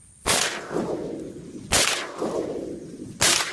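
Four shotgun shots, the first three about a second and a half apart and the last following the third closely, each trailing off in a short echo.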